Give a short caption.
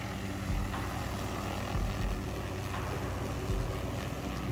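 Hughes 500D helicopter's turbine and five-blade main rotor running steadily with a constant pitched drone as it flies close overhead.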